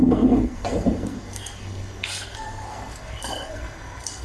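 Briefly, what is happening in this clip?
Kitchen sounds at a gas stove. A few light clicks and knocks come as the burner flame is turned down, over a steady low rumble.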